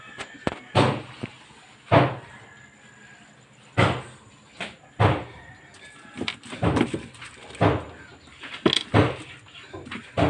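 A series of short knocks and thumps, irregularly spaced about one a second, with a few coming in quick pairs late on.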